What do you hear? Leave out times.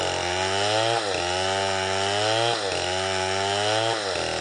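Stihl two-stroke chainsaw cutting through palm trunks at full throttle.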